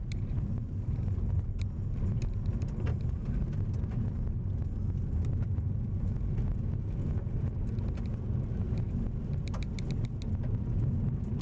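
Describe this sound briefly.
Car driving on a gravel road: a steady low rumble of tyres and engine, with scattered clicks of loose stones pinging off the car.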